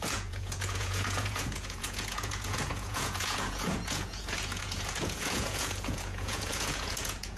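Plastic courier satchel being cut and pulled open by hand: irregular rustling and crinkling with sharp clicks and crackles.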